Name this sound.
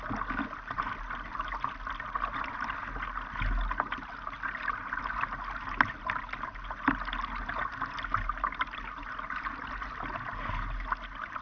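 water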